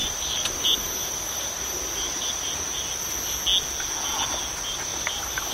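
Night-time insect chorus, typical of crickets: one steady high-pitched trill throughout, with short chirps repeating over it.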